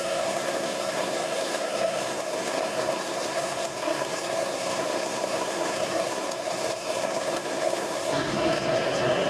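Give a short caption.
Shop vacuum running steadily with a whine, its hose nozzle drawn along the windshield cowl channel to suck out pine needles and dirt.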